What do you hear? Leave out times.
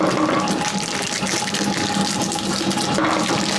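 Steady rush of running water, even and unbroken.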